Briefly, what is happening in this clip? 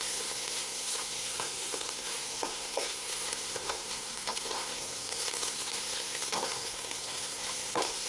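Shrimp fried rice sizzling in a nonstick wok while a spatula stirs and tosses it, with scattered scrapes and knocks of the spatula against the pan.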